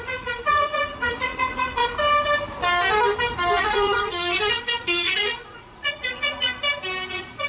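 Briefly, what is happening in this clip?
A loud tune of pitched notes stepping up and down over a quick pulsing beat, blaring from passing decorated parade lorries and vehicles, with horn-like tones.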